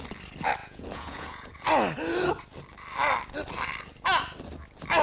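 A man's strained grunts and groans of effort, as from pushing a heavy boulder uphill. Several loud pitched cries bend up and down in pitch about a second apart, with heavy breathing between them.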